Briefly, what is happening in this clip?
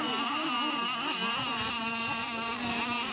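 Two radio-controlled racing boats' motors running at speed, their whine wavering up and down in pitch as they race and turn.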